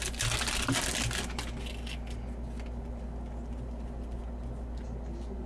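Wrapper of a Panini Mosaic basketball card pack being torn open and crinkled by hand: a crackling burst in the first second and a half, then only a faint steady hum.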